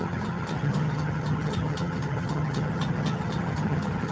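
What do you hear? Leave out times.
Steady, even ticking over a low steady hum.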